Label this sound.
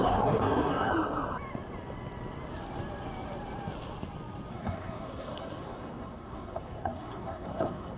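RC car motor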